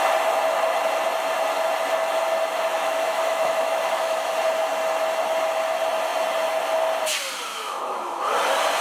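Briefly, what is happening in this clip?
Electric air pump running steadily with a whining hum as it inflates a large vinyl beach ball.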